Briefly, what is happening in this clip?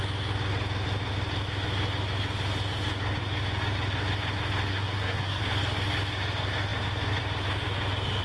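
Fire truck's heavy engine idling close by: a loud, steady drone with a low hum.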